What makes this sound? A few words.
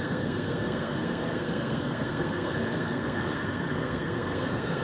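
propane burner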